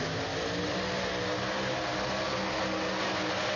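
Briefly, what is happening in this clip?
Drag race car engines.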